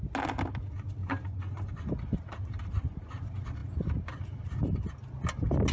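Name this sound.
ratchet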